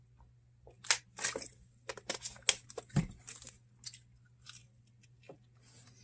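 Thin plastic water bottle crinkling and crackling in the hand after a drink, in short irregular crackles, with one dull thump about two and a half seconds in.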